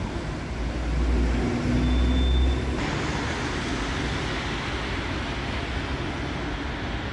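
Steady city traffic noise, with a louder low rumble swelling about a half to two and a half seconds in.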